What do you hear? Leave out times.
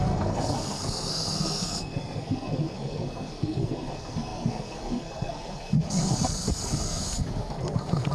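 Scuba diver breathing through a regulator underwater.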